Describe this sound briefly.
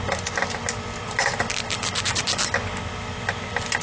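Small metal parts of a Mamiya Six Automat camera being handled and a small screwdriver set to its top-plate screws. The sound is light scattered clicks and taps.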